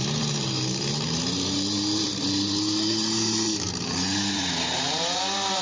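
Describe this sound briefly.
Demolition-derby compact cars' engines revving hard and dropping back, over and over, as the cars push against one another, with a steady hiss behind them.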